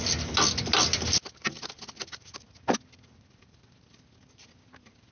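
A metal hand tool clicks and clinks against metal as the bolt holding a rear wheel speed sensor is undone. It is busy for about a second and a half, then falls to a few faint ticks and one last click near three seconds in, and after that near quiet.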